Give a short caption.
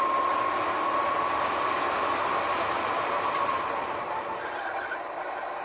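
Go-kart engine running hard at speed, heard onboard with rushing air noise over the camera's microphone. The engine note holds steady.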